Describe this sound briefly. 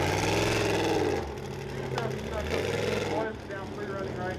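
Off-road race truck engine running at low speed, with the throttle blipped so the revs rise and fall several times.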